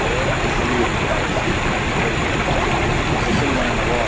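Steady rushing noise of river water around a small boat, with faint voices murmuring now and then.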